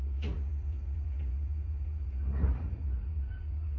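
Iyo Railway 3000 series electric train standing at a station, heard from inside the car: a steady low hum from the car's equipment, a sharp click about half a second in and a low thump about two and a half seconds in.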